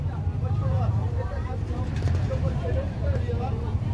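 Engine of a small vehicle being ridden, running steadily with a low rumble as it moves along, and faint voices over it. The rider says the motor is starting to act up.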